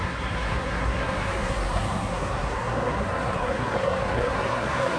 Sound effects > Vehicles
Sun Dec 21 2025 2
car, highway, road